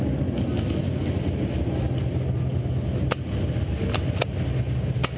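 Steady low hum with scattered sharp cracks of airsoft fire: four short snaps come about halfway through and near the end, two of them close together.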